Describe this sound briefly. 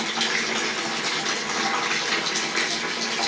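Water running steadily from the outlet spout of a switched-on instant electric water heater, falling in a thin stream.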